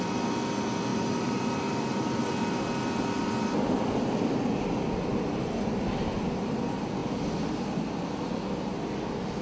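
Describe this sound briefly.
Turbine engine of a V-22 Osprey running steadily on the ground.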